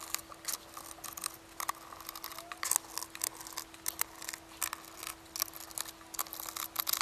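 Small precision screwdriver unscrewing the screws of a laptop's plastic bottom cover: faint, irregular small clicks and ticks as the bit turns and the hands shift the case, over a faint steady hum.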